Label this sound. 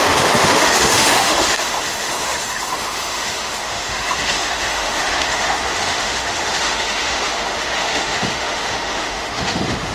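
train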